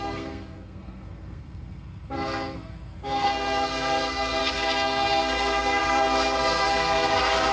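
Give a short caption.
Union Pacific diesel locomotive's chord air horn sounding the grade-crossing signal as the freight approaches.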